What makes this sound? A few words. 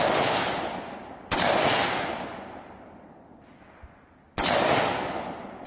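rifle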